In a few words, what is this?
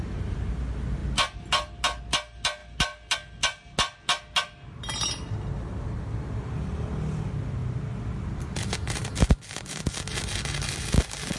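welder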